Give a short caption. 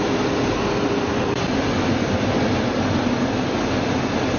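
Steady roar of engine and airflow noise inside the cockpit of a Tornado GR4 jet in fast low-level flight.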